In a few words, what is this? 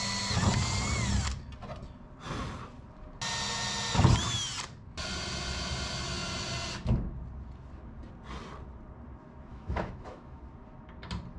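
cordless drill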